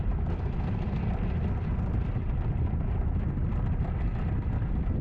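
Wind buffeting the microphone on an open boat at sea: a loud, steady, rumbling rush with no voice or engine tone standing out.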